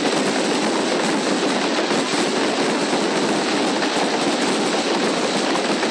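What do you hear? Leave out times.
Fireworks display going off continuously: a dense, unbroken crackle of countless small pops from fountains and crackling stars, steady in loudness, with no single bang standing out.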